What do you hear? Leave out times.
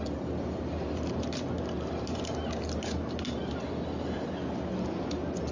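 Light handling of a kraft cardboard photocard mailer and plastic card sleeves, with scattered small clicks and taps.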